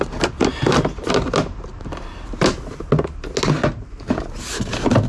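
Irregular knocks, clunks and thunks of gear being handled and set down, about two or three a second.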